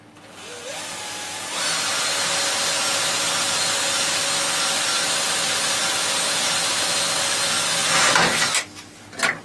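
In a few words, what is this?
drill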